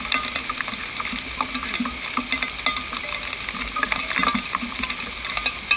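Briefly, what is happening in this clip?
Rain.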